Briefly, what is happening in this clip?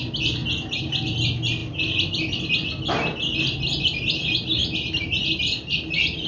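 A flock of baby chicks peeping continuously, many high overlapping cheeps at once.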